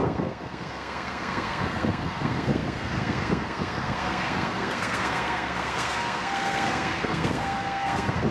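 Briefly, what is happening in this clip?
Pushback of a Boeing 787-8 by an aircraft tug.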